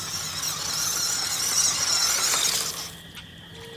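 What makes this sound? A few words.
RC car motor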